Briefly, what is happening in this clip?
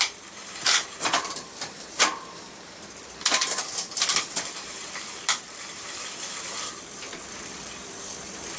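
Bicycle drivetrain turned by hand: the chain runs over the rear freewheel sprockets and derailleur with a steady whir and ticking, broken by irregular clicks and clunks as it shifts. The derailleur is being adjusted because it won't shift into first gear, a fault traced to a set screw rather than the cable.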